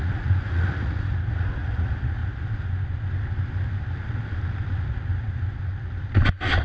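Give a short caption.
Wind rushing over a ski-mounted action camera's microphone during a fast speed-riding descent, a steady rumble with skis hissing and scraping over snow and snow spray clattering against the camera.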